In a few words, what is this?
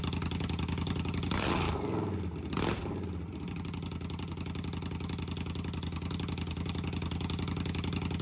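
motorcycle exhaust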